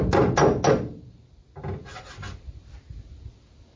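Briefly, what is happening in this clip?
Hammer blows on the rusty sheet-metal flange of a car's inner wing. A few single blows come first.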